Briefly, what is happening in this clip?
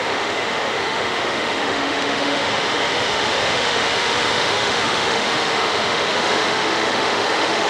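Jet aircraft noise: a steady high whine over a broad hiss.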